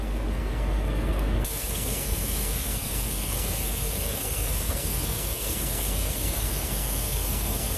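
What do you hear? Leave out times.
Grain pouring from a spout onto a pile in a steel grain bin: a steady rushing hiss.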